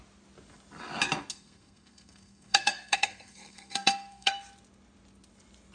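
A nonstick skillet clinking and scraping against a ceramic plate as an omelette is slid out of it, a run of clinks in the middle, one leaving a short ringing tone. Near the end a heavier knock as the pan is set down on the glass-top stove.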